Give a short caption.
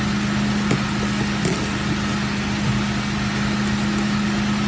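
A steady, low, even hum, like a motor running.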